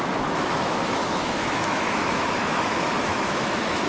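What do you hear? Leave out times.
Running river water rushing steadily.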